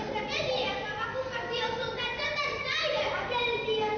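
Speech only: children's voices speaking lines of dialogue.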